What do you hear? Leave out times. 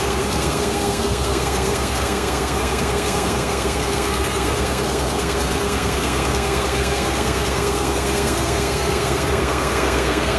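Green Field Crop King 120 crawler combine harvester running steadily under load while cutting paddy.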